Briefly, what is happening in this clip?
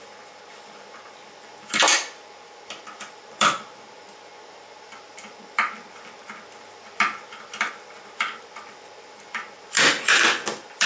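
Scattered clicks and light metallic taps of small screws and a screwdriver as a full-cover water block is screwed onto a graphics card's circuit board.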